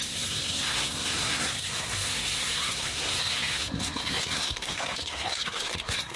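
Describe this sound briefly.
A stream of water pours into a large aluminium bowl of raw quail, with a steady gushing fill.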